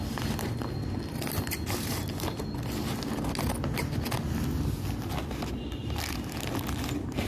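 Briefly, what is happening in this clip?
Plastic courier mailer and packaging crinkling and crackling as they are handled and opened.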